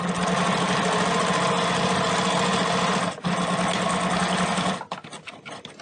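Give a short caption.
Pfaff domestic sewing machine stitching a seam at a steady speed.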